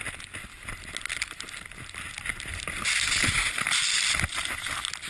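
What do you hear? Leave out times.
Skis hissing and rushing through deep powder snow, with wind on a helmet-mounted camera's microphone.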